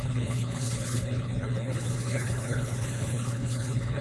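A steady low mechanical hum, as of an engine or motor running, with faint hiss coming and going over it.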